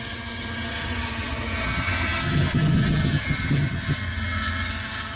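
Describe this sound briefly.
Hirobo Freya radio-controlled model helicopter flying overhead, a steady whine of engine and rotor with many overtones.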